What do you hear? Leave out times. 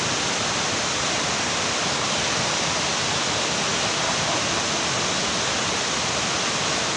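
Steady, even rushing noise with no distinct events: the constant outdoor sound of running water or wind in a forested canyon.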